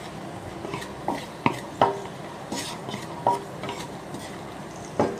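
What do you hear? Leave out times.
Wooden spatula stirring cashew pieces frying in ghee in a nonstick pan.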